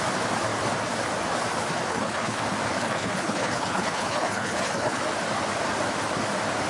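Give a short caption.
Water of a small woodland stream cascade rushing steadily over rocks.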